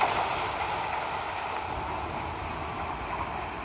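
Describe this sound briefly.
Renfe passenger train running away along the line, its rolling noise fading steadily as it recedes.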